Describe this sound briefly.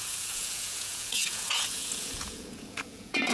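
Peas and vegetables sizzling in a 10-litre kazan, with a metal spatula scraping and tapping the pot as they are stirred.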